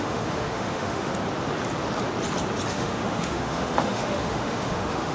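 Steady outdoor background rush, even and unbroken, with two faint short clicks: one at the start and one about three and a half seconds in.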